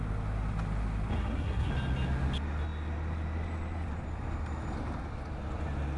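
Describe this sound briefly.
Inline-four sport motorcycle engine running on the move, its steady note stepping up and down several times with throttle and gear changes, under heavy wind and road noise.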